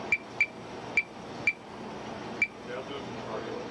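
Five sharp clicks, each with a short high-pitched ring, unevenly spaced over the first two and a half seconds, over a steady murmur of voices.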